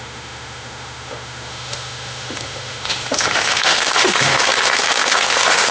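Theatre audience bursting into applause about three seconds in, at the close of the monologue, and clapping steadily on. Before it, only a low steady hum.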